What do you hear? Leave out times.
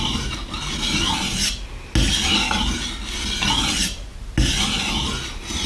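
Steel cleaver blade sharpened by hand on a sharpening stone.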